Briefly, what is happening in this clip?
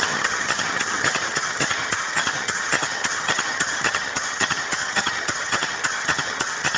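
Barbed wire making machine running, a steady mechanical clatter with a rapid, even clicking as the barbing head twists barbs onto the line wire.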